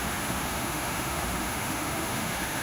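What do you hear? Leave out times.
Small garden waterfall cascading over stacked stone ledges into a pond: a steady, even rush of falling water.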